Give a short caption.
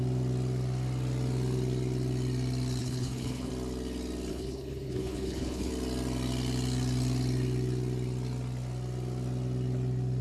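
Caterpillar 303CR mini excavator's diesel engine running steadily under throttle while the machine is worked, its note shifting slightly as the load changes.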